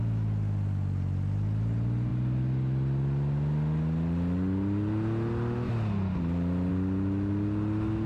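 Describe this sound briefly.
Exhaust note of a 1965 Corvair Monza 110's air-cooled flat-six, rebuilt with a hotter camshaft and glass-pack mufflers, heard right at the tailpipe as the car accelerates.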